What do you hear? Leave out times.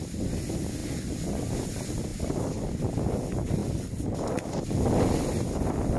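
Wind rushing over the phone's microphone, mixed with skis sliding over packed snow, as the skiers move down the slope.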